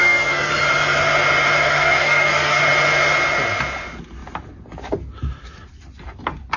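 Heat gun blowing steadily with a thin whine, shrinking heat-shrink tubing over a crimped cable lug; about three and a half seconds in it switches off and its fan runs down. After that, a few light clicks and knocks.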